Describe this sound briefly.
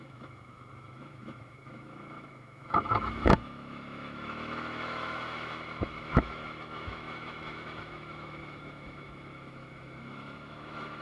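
ATV engine running steadily as the machine is ridden.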